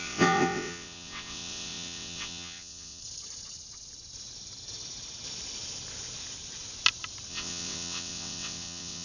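Steel blade of a Lesche Sampson T-handle digging shovel striking into turf: a loud clank about half a second in that rings briefly with a pitched tone. Then soft scrapes and a few sharp clicks as soil is worked loose and crumbled by hand, over a steady high hiss.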